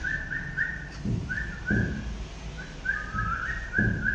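A person whistling short notes at one pitch, in quick runs of two to four, as when calling a puppy, with a few low thumps.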